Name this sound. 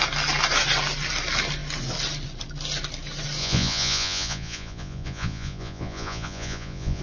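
dried fish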